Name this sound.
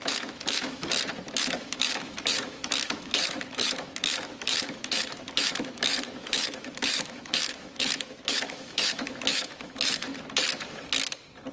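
ratchet wrench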